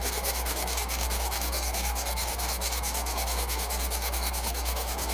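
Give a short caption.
Colored pencil shading on paper in quick back-and-forth strokes: a steady, rapid scratching.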